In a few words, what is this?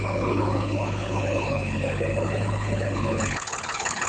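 engine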